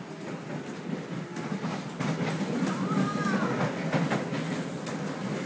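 SMRT C751B metro train heard from inside the car, rumbling over the rails and getting louder about one and a half seconds in as it picks up speed leaving a station. Light rail clicks run through it, with a short rising-and-falling whine about three seconds in.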